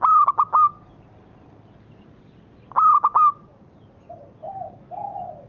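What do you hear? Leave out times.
Zebra dove (perkutut) calling.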